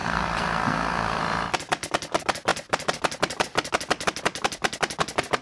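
Small portable air compressor running steadily on battery power, then a sudden change about two seconds in to a rapid, even clicking of about ten clicks a second.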